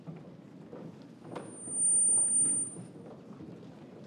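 Footsteps and shuffling of choir members' shoes on a wooden stage floor as they move into place. About halfway through, a loud, high, steady tone cuts in for about a second and a half, then stops.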